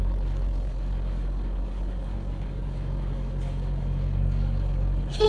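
A steady low hum. Near the end a small child's voice starts, played back through the Redmi 9i Sport smartphone's speaker.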